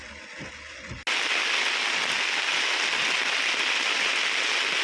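Low rhythmic thudding that cuts off abruptly about a second in. It gives way to heavy rain falling, a loud, steady hiss.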